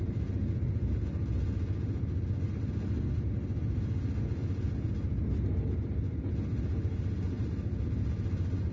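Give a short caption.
Steady low rumble of a Class 221 Super Voyager diesel-electric train running at speed, heard from inside the passenger saloon.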